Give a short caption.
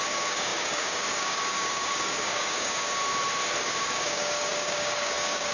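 Small maize flour milling plant running: a loud, steady rushing drone of machinery and moving air, with faint whining tones that come and go.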